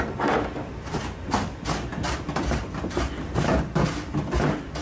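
Plastic fuel tank cap on an Anbull diesel air heater being twisted by hand, giving a string of irregular clicks and scrapes. The cap keeps turning without locking.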